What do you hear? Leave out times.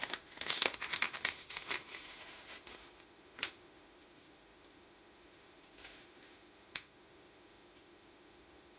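Tweezers clicking against a plastic rhinestone storage case and small metal nail charms.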